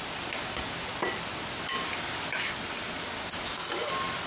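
A metal fork clinking and scraping against a bowl as seasoned ground beef is worked, with a handful of light, separate clinks at uneven intervals and a quick cluster of them near the end.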